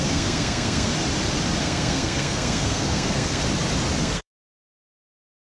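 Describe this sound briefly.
Waterfall rushing: a loud, steady noise of falling water.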